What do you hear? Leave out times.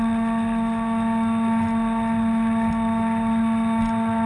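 RC tug boat's motor whining steadily.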